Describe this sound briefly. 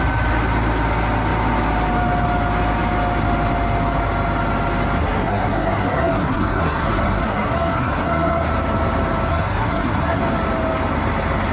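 Komatsu GD705A motor grader's diesel engine idling steadily: a low rumble with a faint whine that drifts slowly lower in pitch.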